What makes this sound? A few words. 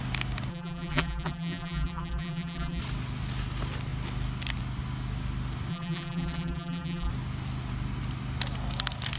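plastic wrapper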